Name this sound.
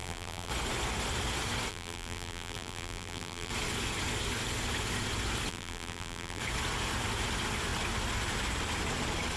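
ambient noise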